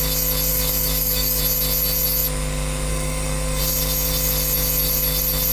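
Handheld rotary engraving tool with a small burr grinding into the wet surface of a wine glass: a high hiss in two stretches, broken for about a second partway through and stopping shortly before the end, over the steady hum of the tool's motor.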